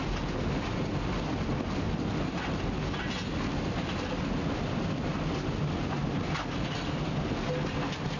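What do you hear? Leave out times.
Cab noise of the steam locomotive V-820 under way: a loud, steady din of the running locomotive and its wheels on the rails, with scattered sharp clanks.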